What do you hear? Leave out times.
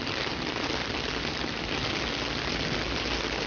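Heavy downpour.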